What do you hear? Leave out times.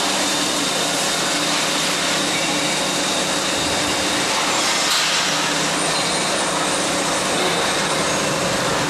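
Multi-spindle drilling machine running, its row of drills boring into a metal tube under coolant spray: a loud, steady mechanical noise.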